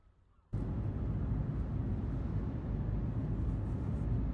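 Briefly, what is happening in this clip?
Steady low outdoor rumble, mostly deep noise.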